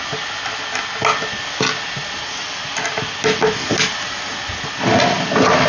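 Plastic K'nex pieces being snapped together by hand: a few sharp clicks, three close together around three and a half seconds in, then a rustle and clatter of plastic parts being handled on a wooden table near the end.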